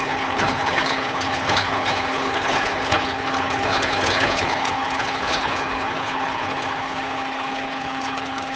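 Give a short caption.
A ride-on miniature train runs along its track with a steady motor hum, and its wheels click and knock over the rails.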